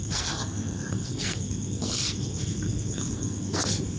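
Insects trilling steadily at a high pitch in the background, with a few short soft hisses.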